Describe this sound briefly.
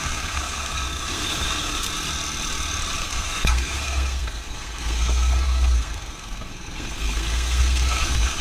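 Quad bike (ATV) engine running under throttle while riding, the revs swelling and easing off a few times. Wind buffets the microphone.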